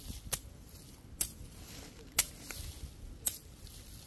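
Sharp, uneven knocks and handling noise from raw chicken backs being cleaned and cut by hand, about six knocks in all.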